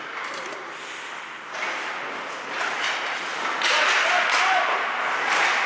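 Ice hockey play in a rink: sticks and the puck knocking on the ice and boards, with spectators' voices that grow louder about three and a half seconds in.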